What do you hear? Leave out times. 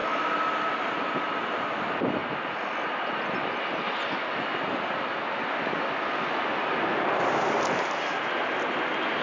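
Jet airliner engines coming in to land.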